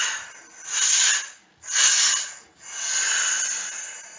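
Compressed air hissing from an SCBA cylinder fill station's regulator as the fill pressure is set to 2216 PSI, in several surges that stop and start abruptly.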